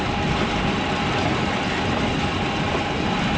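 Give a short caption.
Steel hay wagon rattling steadily as it is towed over a hayfield behind a running New Holland 570 small square baler and its Case IH Maxxum 5140 tractor.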